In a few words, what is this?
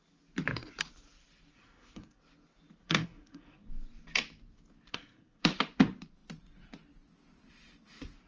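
object handling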